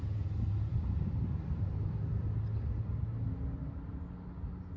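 Steady low rumble of road traffic, with a faint engine hum in the second half.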